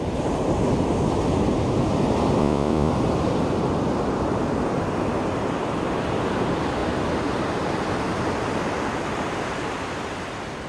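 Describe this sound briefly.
Pacific Ocean surf breaking on a sandy beach.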